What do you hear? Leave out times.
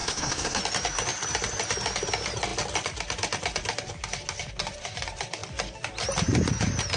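Wire hand whisk beating ayran in a bowl: fast, even clicking and swishing of the wires against the bowl as the yogurt drink is whipped to a froth.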